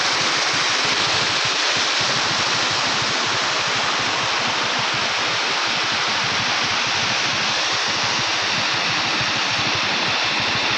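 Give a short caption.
Water pouring through a dam's open sluice gates and rushing over the concrete apron into the canal below: a steady, unbroken rush of falling water.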